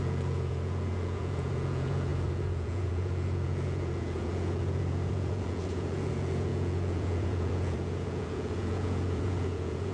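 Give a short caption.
A JR West 87 series diesel-electric hybrid train, the TWILIGHT EXPRESS Mizukaze, standing with its diesel generator engines idling: a steady low hum of several tones.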